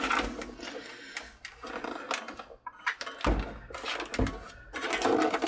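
Plastic housing of a Cricut Expression cutting machine being handled and shifted on a workbench: irregular clicks, rattles and knocks of plastic, with two dull thumps about three and four seconds in.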